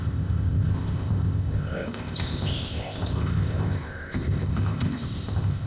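Basketball being dribbled on a gym court, with repeated thumps and many short high squeaks, clustered in the second half, that fit sneakers on the hardwood during youth game play.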